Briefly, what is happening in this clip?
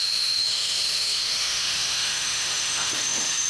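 Electric angle grinder running against the blade of a pair of loppers clamped in a vise: a steady high whine whose pitch wavers under the load.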